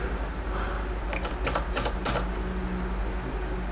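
Computer keyboard keystrokes: a quick run of about six key clicks starting about a second in, then nothing but low room hum.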